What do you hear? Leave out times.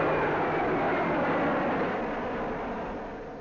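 Jet fighter flying past, its engine noise rising and falling in waves.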